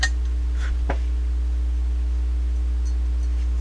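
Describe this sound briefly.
A few light clicks of a steel gear being handled and set onto its bushing in a metal airsoft gearbox shell, over a steady low hum.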